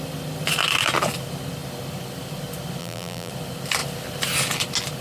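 Paper rustling as the pages of a large picture book are handled and turned: a crinkly swish about a second in, then a few faint ticks and short rustles near the end.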